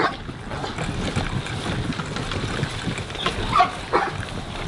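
Plastic pull wagon rolling over dry grass, a steady low rumble, with a few short whines from the Weimaraner puppies riding in it about three and a half seconds in.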